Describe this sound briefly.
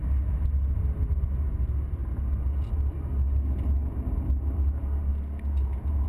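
A car at track speed, heard from inside the cabin: a steady heavy low rumble of engine, tyres and wind.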